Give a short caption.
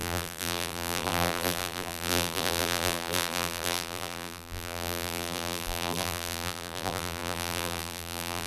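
Plastic bin bags, paper and cardboard crinkling and rustling as gloved hands rummage through rubbish in a metal waste bin, with many small crackles and knocks.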